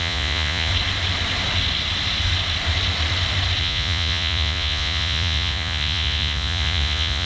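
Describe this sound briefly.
Car running at speed on a race track, heard from a camera on its hood: a steady, loud mix of engine, wind and road noise with a low rumble, holding nearly even with no clear gear changes.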